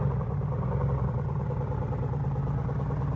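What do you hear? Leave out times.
Cummins diesel engine of a Freightliner FLD120 Classic dump truck pulling away and driving up close.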